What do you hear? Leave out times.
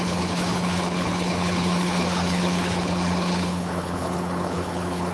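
Boat motor running at a steady pitch, with wind on the microphone.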